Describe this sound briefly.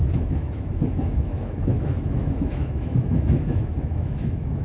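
Running noise of a passenger train heard from inside the coach: a steady low rumble of wheels on the track, with scattered short knocks and rattles.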